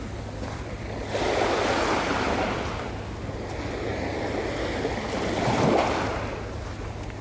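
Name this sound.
ocean waves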